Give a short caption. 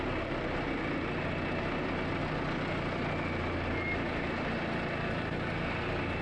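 John Deere 2750's four-cylinder diesel engine running steadily while the tractor pulls a wheel hay rake, heard up close from on the tractor.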